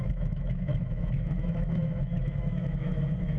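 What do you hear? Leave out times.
Can-Am Commander UTV driving along a gravel track, heard close to the front wheel: a loud, steady rumble of engine and tyres on gravel.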